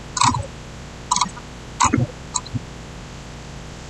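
A few faint, sharp computer mouse clicks, about six of them over the first three seconds, as a slider in the software is dragged and set.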